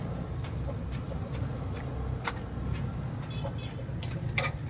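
Battered cauliflower deep-frying in a kadai of hot oil, sizzling, with a wire spider strainer clinking sharply against the iron pan several times, mostly near the end, over a steady low rumble.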